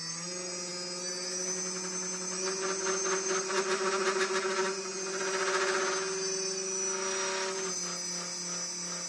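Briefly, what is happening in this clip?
A quadcopter's brushless motors running with no propellers fitted in a bench run-up test.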